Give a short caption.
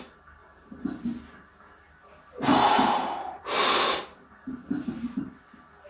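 A weightlifter breathing hard through barbell back squat reps.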